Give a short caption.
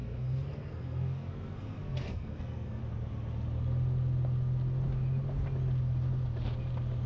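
Chevrolet Colorado ZR2 pickup's engine running steadily at low revs as the truck crawls up a rocky off-road trail, heard from inside the cab, with a few sharp clicks and knocks along the way.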